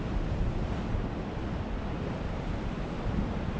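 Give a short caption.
Ocean surf breaking and washing over the jetty rocks: a steady wash with a few louder surges, and wind rumbling on the microphone.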